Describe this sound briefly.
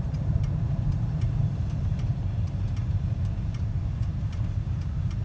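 Steady low engine and road rumble heard from inside a moving car.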